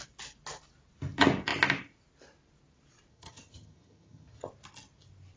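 A deck of tarot cards being shuffled by hand, with a quick run of clicks and then a louder rustle of cards about one and a half seconds in. Softer taps follow as cards are dealt one by one onto a table.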